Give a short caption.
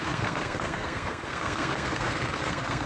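Steady running noise of a moving vehicle, with no distinct events.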